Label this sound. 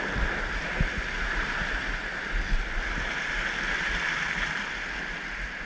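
ocean surf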